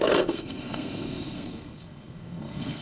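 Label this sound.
metal parts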